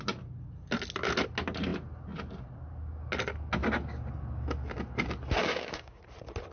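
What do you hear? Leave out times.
Clicks, knocks and clatter of metal hardware being handled while a boat trailer is jacked up.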